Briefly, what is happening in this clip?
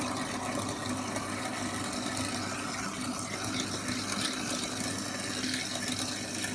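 InSinkErator model 66 garbage disposal running with a steady motor hum.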